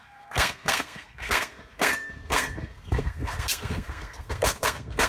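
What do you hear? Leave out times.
Open-division race-gun pistol firing rapid pairs of shots through a competition stage, with short pauses between strings as the shooter moves.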